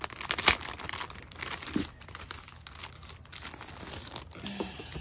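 A clear plastic cellophane bag crinkling and rustling as it is pulled open by hand and slid off a stack of paper card-kit pieces. Irregular crackles, loudest in the first couple of seconds, thinning out later.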